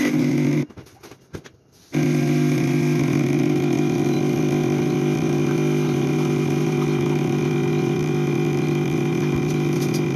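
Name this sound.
espresso machine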